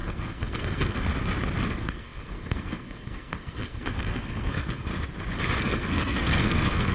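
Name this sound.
wind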